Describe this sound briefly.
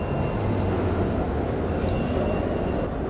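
Steady ambient noise of a large exhibition hall: a constant low rumble and hiss with no distinct events, and faint thin high tones coming and going.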